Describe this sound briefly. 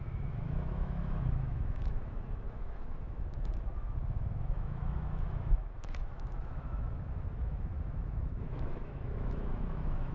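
Motorcycle engine running at low speed in stop-and-go traffic, picked up by a camera mounted on the bike itself: a steady low rumble that swells and eases a few times.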